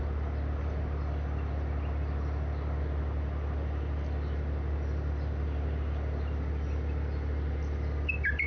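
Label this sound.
bulbul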